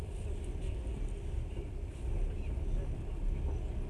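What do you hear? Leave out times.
Steady low rumble of a moving passenger train heard from inside the carriage, with a few faint clicks.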